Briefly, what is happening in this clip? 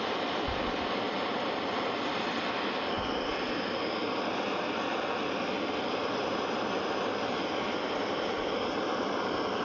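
Handheld gas torch burning with a loud, steady hiss as its flame heats a tinned, fluxed cylinder joint for soft soldering.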